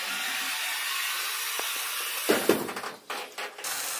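Footsteps on an aluminium car trailer's deck: two knocks about two and a half seconds in and a few lighter taps after, over a steady hiss.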